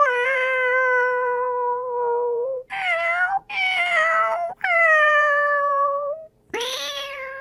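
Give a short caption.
A person imitating cat meows with the mouth.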